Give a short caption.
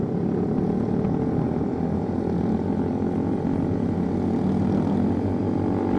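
Suzuki GSX motorcycle engine running through a Pro Liner Short aftermarket exhaust at low revs, with a sputter at low revs that the rider calls "brebet". The pitch climbs slowly in the later part as the bike gathers speed.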